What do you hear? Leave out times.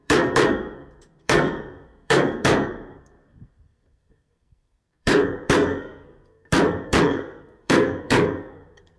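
Pistol shots fired in quick pairs, about thirty in all, in four strings separated by short pauses, each shot echoing in an indoor range.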